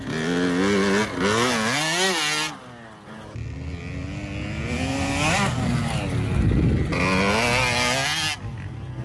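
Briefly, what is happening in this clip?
Small kids' motocross bike engine revving up and down over and over.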